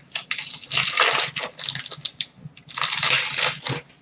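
Foil wrapper of a 2015-16 Upper Deck Series 2 hockey card pack being torn open and crinkled by hand, in two rustling bursts, the second about three seconds in.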